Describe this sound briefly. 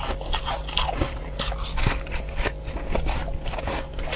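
Pink crushed ice being bitten and chewed close to the microphone: a dense, rapid crunching that goes on without a break.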